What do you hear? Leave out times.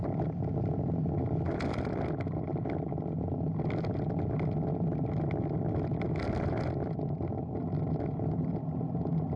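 A vehicle's engine running steadily with road and wind noise, heard from an onboard camera.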